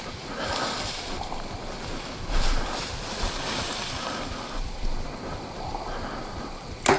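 Wind on the microphone and rustling through tall dry grass, then two sharp cracks about a quarter second apart near the end.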